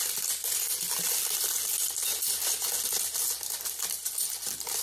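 Crinkled brown kraft wrapping paper crackling and rustling as it is pulled open by hand, in a dense run of irregular small clicks.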